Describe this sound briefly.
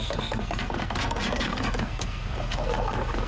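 Wooden hand churner twirled fast between the palms in a steel mug of aloe vera gel and liquid: a rapid, uneven clatter and clicking of wood against metal as the drink is whipped. A steady low hum runs underneath.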